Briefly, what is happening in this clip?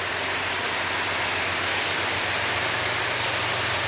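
Consist of six KiwiRail DXC class diesel-electric locomotives under power, their diesel engines drumming in a steady low drone. It grows louder as they approach.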